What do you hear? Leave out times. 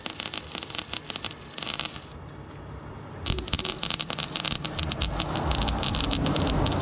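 Flux-core wire welder arc crackling as stainless steel exhaust pipe is welded with flux-core stainless wire, in two runs.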